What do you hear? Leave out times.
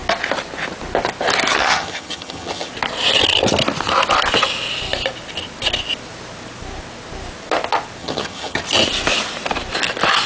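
Cardboard box and packaging being handled as a router is unpacked: scattered taps, knocks and scrapes of cardboard.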